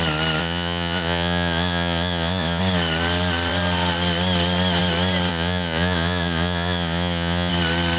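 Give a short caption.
CY80 walk-behind power tiller's small engine running steadily under load as its rotary tines till cloddy soil, its pitch wavering slightly as the load changes.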